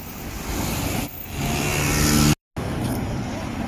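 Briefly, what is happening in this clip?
Road traffic on a wet street.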